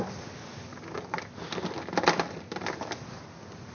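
Light handling noises: scattered soft clicks and rustles as a short piece of insulated wire is picked up and handled at a workbench.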